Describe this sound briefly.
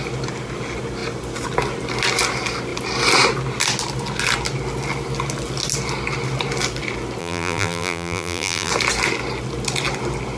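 Crunching and chewing as hard-shell tacos are bitten into and eaten fast.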